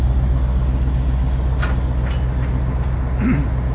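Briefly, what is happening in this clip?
Wirtgen W1900 cold milling machine's diesel engine idling steadily with a deep, even hum.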